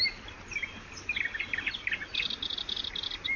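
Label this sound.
birds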